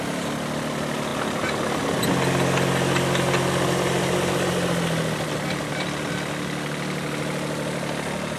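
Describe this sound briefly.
Yuchai YC15-7 mini excavator's diesel engine running steadily while digging.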